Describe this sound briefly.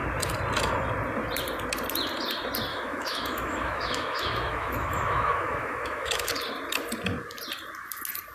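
Small wild birds at a feeder: many quick pecking taps and clicks on seed, with a few chirps.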